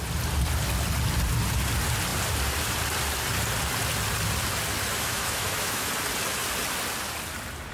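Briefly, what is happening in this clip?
Steady hiss of rain over a flooded field.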